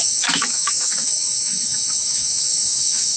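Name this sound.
insects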